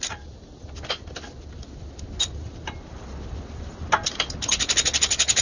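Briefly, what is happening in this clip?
Hand socket ratchet clicking in short runs as the cylinder head bolts of a Briggs & Stratton mower engine are run down.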